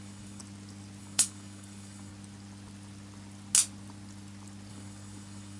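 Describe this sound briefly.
Electrode water heater passing DC current through salt water in a bucket: a steady low hum with five sharp pops at uneven intervals.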